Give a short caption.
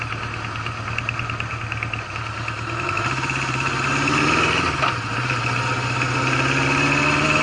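Honda CB750 inline-four engine running on the move.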